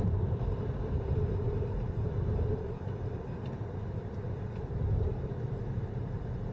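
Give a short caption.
Road and tyre noise of a car in motion, heard from inside the cabin as a steady low rumble.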